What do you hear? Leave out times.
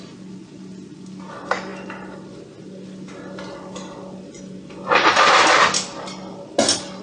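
Metal tongs clinking and scraping against a stainless steel frying pan as sauced pork chops are turned, in a few scattered clatters.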